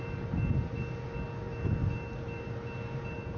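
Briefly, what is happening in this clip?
Distant approaching freight or passenger train, a low rumble.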